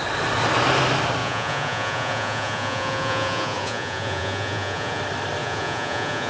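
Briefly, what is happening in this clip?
MTU marine diesel engine starting.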